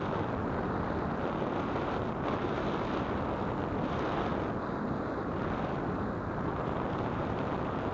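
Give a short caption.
Steady rush of airflow over the small onboard camera's microphone on an RC glider in flight, an even noise with no motor whine in it.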